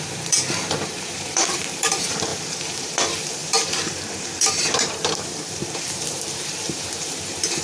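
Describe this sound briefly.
Sliced onions and potato wedges sizzling loudly and steadily in hot oil in a steel kadhai.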